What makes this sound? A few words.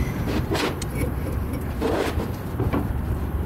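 drill press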